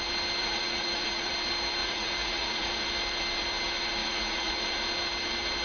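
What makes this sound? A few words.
shop vacuum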